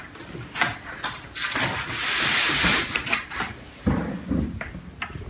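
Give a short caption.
Cable-handling noises: scattered small clicks and knocks as a cable plug is pushed in and cables are moved.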